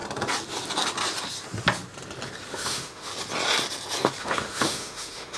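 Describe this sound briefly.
Pages of a mediabook's bound paper booklet being turned by hand, one after another: a soft paper swish and rustle with each page, with a few sharp flicks.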